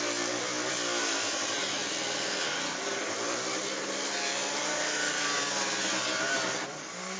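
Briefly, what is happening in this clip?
Homemade disc sander built from a blender motor, running while a mirror frame's edge is pressed against its sanding disc. A gritty sanding rasp sits over the motor's whine, whose pitch sags under the load.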